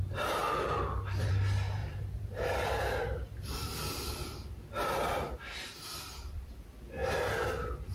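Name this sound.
breathing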